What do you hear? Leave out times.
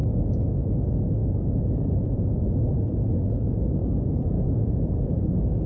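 Steady low rumble of an Airbus A321neo's CFM LEAP-1A engines and rushing air, heard from inside the cabin as the airliner climbs after takeoff.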